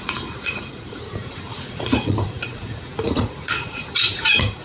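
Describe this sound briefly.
A spoon scraping and knocking on a plate as chunks of galangal, ginger and garlic are pushed off it and drop into a glass blender jar: a run of separate clinks and knocks, a few ringing briefly.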